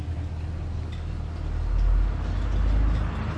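Maine Coon kitten purring close to the microphone: a steady low rumble that swells louder in the middle, with a faint click near the end.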